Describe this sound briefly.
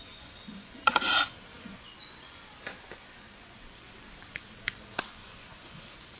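Small birds chirping in the background, with a few scattered clicks.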